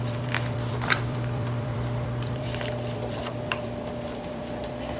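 Pages of a hardcover picture book being turned and handled: a few short, soft rustles and clicks over a steady low hum.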